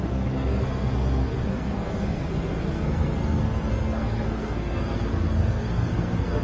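Stopped New York City subway train idling at the platform with its doors open: a steady low hum and drone from the car's running equipment, carried through the underground station.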